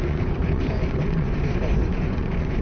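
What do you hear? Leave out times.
Inside a Tata Tigor's cabin while driving a rough, broken ghat road: a steady low rumble of tyres, suspension and engine.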